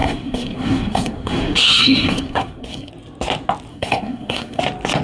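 Spoon stirring thick besan batter in a steel bowl: wet slapping, with the spoon clicking and scraping against the metal. A brief louder rasp comes about one and a half seconds in, and the clicks get quicker near the end.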